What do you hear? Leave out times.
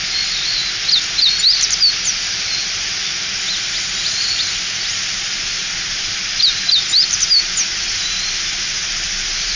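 Male meadow bunting singing.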